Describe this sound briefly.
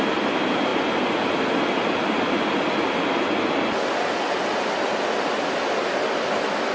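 Steady rushing cockpit noise of a large military aircraft in flight, engine and airflow noise.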